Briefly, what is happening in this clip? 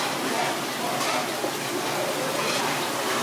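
Sea urchin shells being cracked open and handled by hand, a few short crunching clicks against a steady background hiss.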